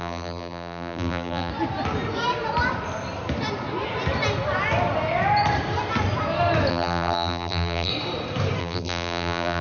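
Basketball being dribbled on a hardwood gym floor, with repeated bounces, amid spectators' and players' voices in a large indoor hall.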